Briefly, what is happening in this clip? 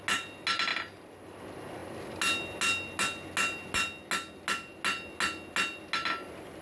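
Ball-peen hammer striking a rail spike on a steel anvil to knock down its corners while forging.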